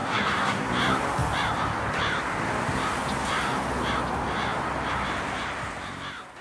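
A large flock of crows cawing overhead, many harsh calls overlapping in a constant chorus. The calls fade away near the end.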